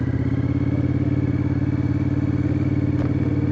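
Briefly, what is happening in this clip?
Cruiser motorcycle engine heard from the rider's seat with wind noise while riding slowly.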